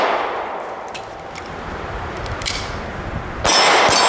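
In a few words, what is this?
handgun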